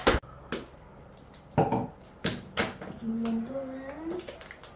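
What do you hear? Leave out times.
Irregular knocks and clicks of objects being handled in a small room.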